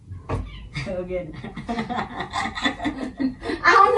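People talking and chuckling, with one dull thump about half a second in.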